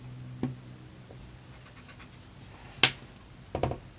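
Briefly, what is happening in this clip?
Pencil handling on paper over a tabletop.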